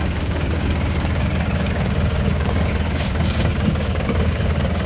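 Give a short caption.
Engine and road rumble of a commando jeep on the move, heard from its open rear.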